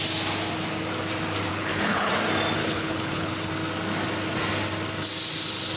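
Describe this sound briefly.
Electric-motor-driven hydraulic compression testing machine running with a steady hum while it loads a paver tile.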